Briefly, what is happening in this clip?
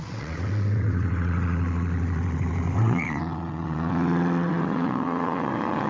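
1995 Ford Mustang GT's 5.0 HO V8 running straight-piped (mufflers removed, catalytic converters left in) under hard acceleration.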